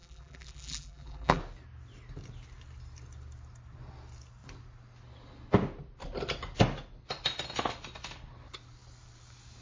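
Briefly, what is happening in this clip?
A glass pint glass and a green glass beer bottle being handled and set down on a workbench: several sharp knocks.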